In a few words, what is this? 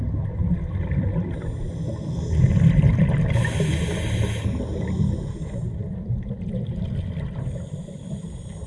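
scuba regulator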